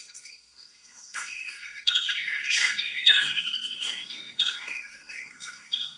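Birds chirping faintly, a run of short high chirps.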